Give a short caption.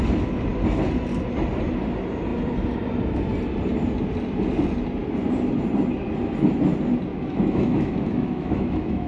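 Moscow metro train running, heard from inside the car: a steady rumble of wheels on the rails with scattered knocks.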